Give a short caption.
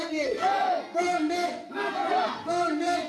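A crowd of schoolchildren shouting a patriotic slogan in unison, in short phrases repeated at an even rhythm.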